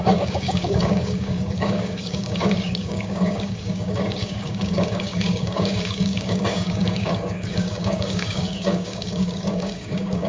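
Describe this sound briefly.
Water running and splashing steadily, as from a tap into a basin during washing up.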